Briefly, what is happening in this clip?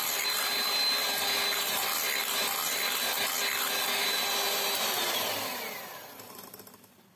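Electric hand mixer whipping egg batter for a sponge cake, its motor running with a steady high whine.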